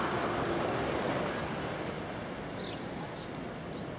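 City road traffic: the noise of vehicles going by on the street, loudest in the first second or two and then easing off.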